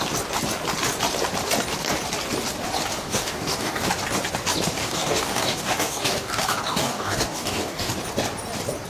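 Horses' hooves clip-clopping on a dirt arena floor as several ridden horses pass one after another.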